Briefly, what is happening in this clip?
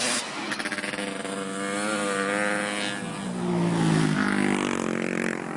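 Racing ATV engines revving hard as quads lap an ice oval. The engine notes rise and fall repeatedly as machines accelerate, shift and pass by.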